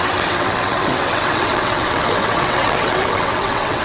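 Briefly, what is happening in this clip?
Diesel engine of a Mack truck running steadily close by.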